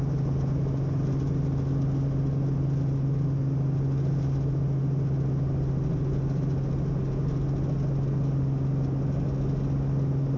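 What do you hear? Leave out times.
Helicopter in flight: a steady, loud engine-and-rotor drone with a constant low hum that does not change.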